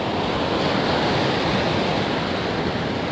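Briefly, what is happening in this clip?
Ocean surf breaking and washing up a sandy beach, with wind buffeting the microphone.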